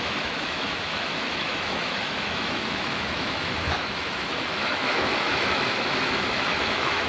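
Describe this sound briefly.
Steady rush of water flowing through a water mill's wooden flume, an even, unbroken hiss.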